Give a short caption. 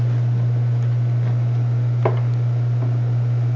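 A steady low hum.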